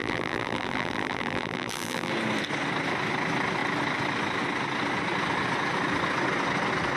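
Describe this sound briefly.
Diesel engine of a Volvo FH 460 tractor unit running steadily close by.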